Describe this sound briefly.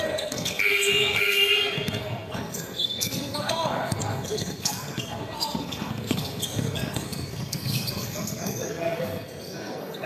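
Basketball bouncing on a hardwood gym floor with players' shouts and calls, echoing in a large sports hall.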